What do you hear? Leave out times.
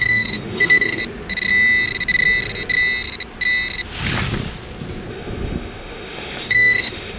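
Metal detector sounding one steady high beep in broken pulses of varying length as it passes over a deep zinc coin in the dug hole.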